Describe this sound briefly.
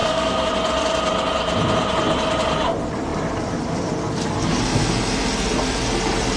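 Aimix concrete mixer pump running loudly.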